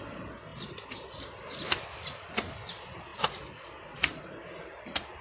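Footsteps on stone steps: sharp taps at about a walking pace, roughly one a second, over a steady background hiss.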